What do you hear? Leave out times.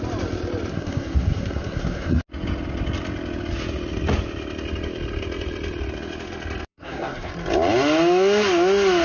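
Two-stroke chainsaw running hard while cutting wood, its pitch rising and falling under load.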